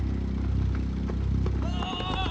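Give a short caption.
Trailer soundtrack with a steady low drone under scattered knocks and clicks.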